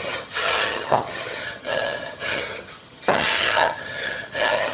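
A man breathing hard from exertion in a high-intensity workout, a quick run of puffs in and out. Two light knocks, about a second in and past the three-second mark, break through the breathing.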